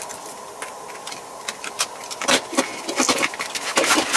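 Scattered light clicks and taps from hands working clear tape on a foam model wing and trimming it along the edge with a craft knife, with the loudest tap about halfway through.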